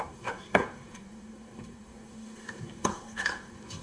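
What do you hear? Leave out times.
Small metal tools, a precision screwdriver and tweezers, clicking, tapping and scraping against an iPhone 6's aluminium housing and internal brackets as screws are removed, in irregular clusters of light taps.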